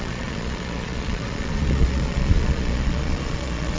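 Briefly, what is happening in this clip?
JCB 540-170 telehandler's diesel engine running steadily while its hydraulics lower the stabilisers and raise the boom.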